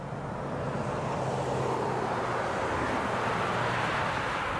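Distant approaching diesel freight train: a rushing rumble that swells over about four seconds, with a low steady hum underneath.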